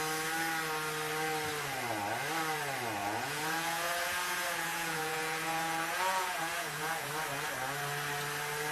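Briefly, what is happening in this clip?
Two-stroke chainsaw running while cutting tree limbs, its engine pitch constantly rising and falling as it revs and bogs under load.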